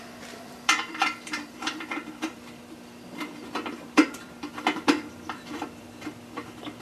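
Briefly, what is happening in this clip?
Small metal clinks and clicks of hand tools and bolts as the oil pump pickup tube bracket is bolted down.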